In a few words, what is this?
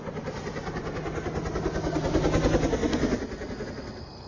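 insects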